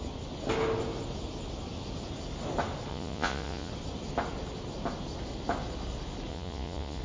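JR Freight ED76 electric locomotive rolling slowly past: a steady low rumble broken by about six short, sharp clanks from its wheels and running gear.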